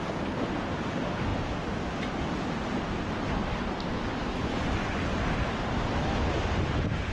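Fast whitewater rushing and churning around a river raft in rapids, a steady roar, with wind buffeting the microphone.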